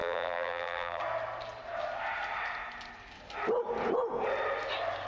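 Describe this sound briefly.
Several dogs barking almost without pause, with a few sharp knocks scattered through.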